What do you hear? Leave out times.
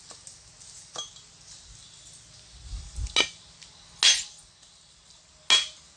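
A heavy curved knife striking a dry coconut's shell.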